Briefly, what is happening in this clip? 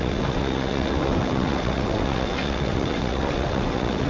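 Ninja kart running at racing speed, heard from a camera mounted on the kart: a dense, steady mechanical rumble with road and spray noise and a thin high whine held throughout.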